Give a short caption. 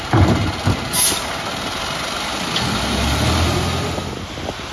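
Peterbilt New Way Sidewinder automated side-loader garbage truck running while its arm dumps a trash cart into the hopper.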